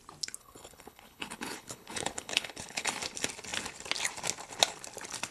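Tohato Caramel Corn, a puffed corn snack, crunching as it is chewed in a series of short crackly crunches that thicken about one and a half seconds in, mixed with the snack bag crinkling as a hand reaches into it.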